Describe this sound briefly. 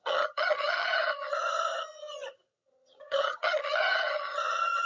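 Rooster crowing over and over.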